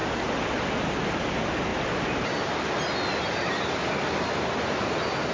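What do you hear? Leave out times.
Ocean surf breaking and washing up a sandy beach: a steady rushing noise.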